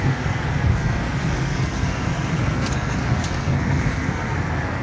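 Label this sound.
car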